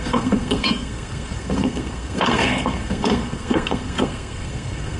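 Irregular sharp clicks and light metal knocks from hands fitting a belt keeper and drive belt around the self-propel transmission pulley of a walk-behind mower. The louder knocks come about two and a half seconds in and twice more over the next second and a half.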